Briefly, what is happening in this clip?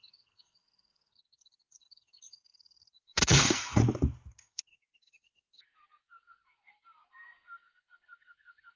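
Birds sing in short repeated phrases.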